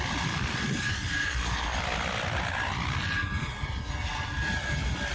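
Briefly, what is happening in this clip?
Electric SAB Kraken 700 RC helicopter in flight: a continuous rotor and motor whine that sweeps up and down in pitch as it moves about, over a low rumble.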